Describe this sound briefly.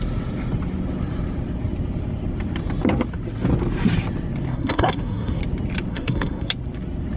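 Steady engine and road rumble inside a moving truck's cabin.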